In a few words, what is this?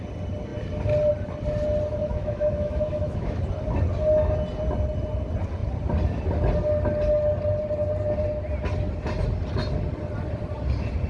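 tram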